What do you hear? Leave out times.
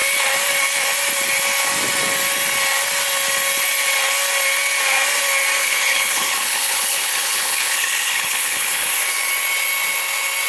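Small Stihl chainsaw running steadily at a constant high pitch while carving into cypress wood.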